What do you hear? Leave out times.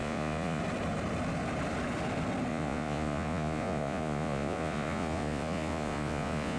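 Sikorsky Black Hawk helicopters running on the ground: a steady, loud turbine and rotor noise with a fast, low beat from the turning rotor blades.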